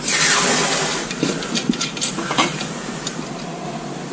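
A short rustle, then a few light metallic clicks and ticks from hand-turning set screws on a steel three-point quick hitch until they touch the lift arm.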